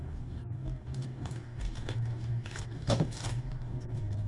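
Foil wrapper of a baseball card pack crinkling in a run of short rustles as it is handled and opened, over a low steady hum.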